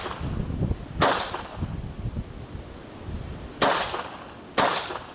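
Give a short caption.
Polish P-83 Wanad pistol firing 9x18mm Makarov rounds.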